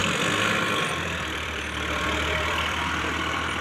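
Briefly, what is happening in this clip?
Farmtrac tractor's diesel engine running hard under heavy pulling load.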